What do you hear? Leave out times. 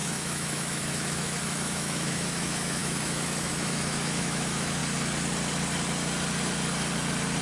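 Wood-Mizer LT15 portable bandsaw mill sawing through a walnut log: its gas engine running steadily under load beneath the hiss of the band blade in the cut.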